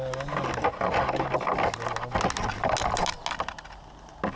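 Handling noise from a hand working on the RC car's plastic body right next to the roof-mounted camera: a run of sharp clicks and knocks, loudest about three seconds in.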